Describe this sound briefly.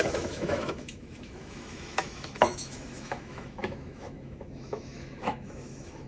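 Clicks, knocks and light rattles of plastic attachments being fitted to a KitchenAid stand mixer that is switched off: the flat beater and the plastic pouring shield knocking against the mixer head and the stainless steel bowl.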